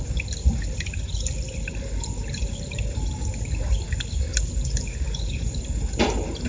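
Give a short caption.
Water from a small solar-powered fountain pump splashing and dripping into a shallow pool: a continuous patter of irregular small splashes over a low steady rumble.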